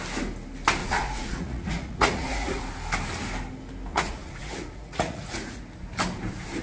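Plastering float and straightedge knocking and scraping against a ceiling beam while wet gypsum plaster is pressed on and smoothed, with a sharp knock about once a second.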